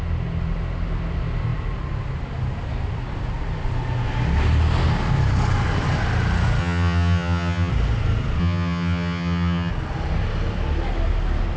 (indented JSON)
{
  "title": "near Piazza Cornelia Romana, Triest, Italien - 4pm churchbells, ambience",
  "date": "2013-09-07 16:00:00",
  "description": "4pm churchbells of Chiesa Beata Vergine del Soccorso, heard on the steps of a narrow street.\n(SD702, DPA4060)",
  "latitude": "45.65",
  "longitude": "13.77",
  "altitude": "24",
  "timezone": "Europe/Rome"
}